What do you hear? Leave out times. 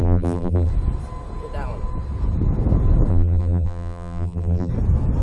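Wind rushing and buffeting over the microphone of a SlingShot bungee ride capsule as it swings and bounces.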